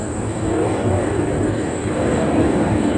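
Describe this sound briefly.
Indistinct voices of several people talking over a loud, steady rumbling noise that slowly grows louder.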